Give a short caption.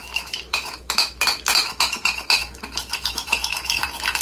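A thick gelatin-and-milk paste being stirred in a bowl.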